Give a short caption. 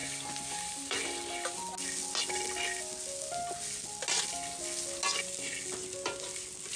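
Metal spatula stirring corn kernels as they roast in a large steel wok, with a sizzle and a few sharp scrapes of the spatula against the pan.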